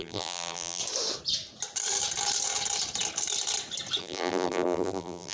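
Popcorn kernels dropped by hand into hot oil in an aluminium pressure cooker: a few sharp clicks as they land, then a steady crackling sizzle, briefly louder about four and a half seconds in.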